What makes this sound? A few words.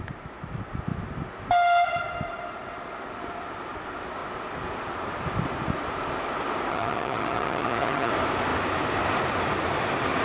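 freight train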